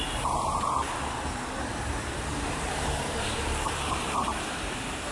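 City street traffic on a rain-wet road: a steady hiss and hum of passing cars.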